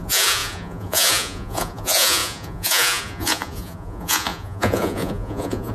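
Corrugated plastic pop-tube limbs of a toy figure being stretched, the ridges snapping open in short, sharp pops. There are four loud pops in the first three seconds, then three fainter ones.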